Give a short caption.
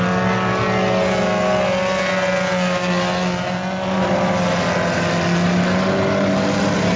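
Several dirt-track stock car engines racing at once, their pitch rising and falling over one another as the cars accelerate and ease off.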